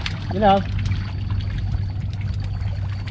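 A steady low mechanical hum, like a motor running, under faint water noise.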